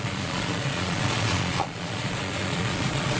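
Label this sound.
cleaver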